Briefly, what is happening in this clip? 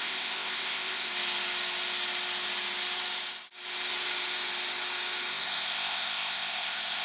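Work Sharp electric belt knife sharpener running with a steady motor whine and belt hiss.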